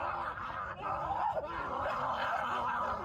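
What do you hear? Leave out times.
A person's voice singing a wavering tune, played through a small speaker so it sounds thin with almost no bass.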